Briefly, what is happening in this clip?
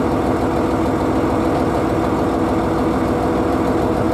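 Diesel railcar engine idling steadily: a constant low hum and rumble that holds the same level throughout.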